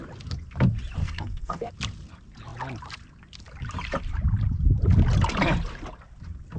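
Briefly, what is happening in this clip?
Water slapping and splashing against a small outrigger boat's hull, with wind gusting on the microphone in low rumbling surges several times.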